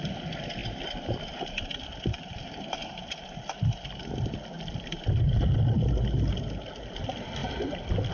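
Muffled underwater water noise with scattered clicks, and a loud, low rush of churning water and bubbles starting a little past halfway and lasting about a second and a half.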